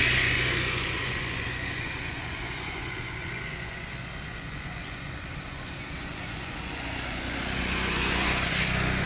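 Passing road traffic: a steady low engine hum, with a vehicle hissing past just after the start and a louder one going by near the end.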